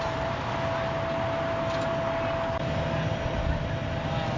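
An engine running steadily with a constant high whine, a deeper rumble joining about three seconds in.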